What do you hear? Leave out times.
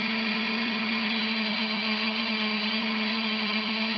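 3DR Iris+ quadcopter's four motors and propellers, heard from the aircraft's own onboard camera.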